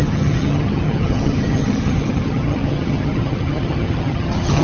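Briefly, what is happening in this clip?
R46 subway train's low rumble, slowly fading as the train slows and stands at the platform.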